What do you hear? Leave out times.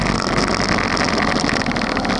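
Motorcycle riding at speed, its engine mixed with wind noise on a bike-mounted microphone. The bike slows and the noise turns uneven and bursty.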